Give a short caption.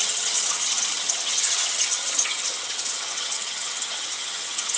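Coated pieces of Nile perch deep-frying in hot oil in a small saucepan: a steady sizzle.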